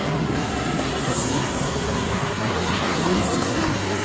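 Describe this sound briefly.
Street traffic noise: a steady mix of car and motor engines running and passing on a busy city road.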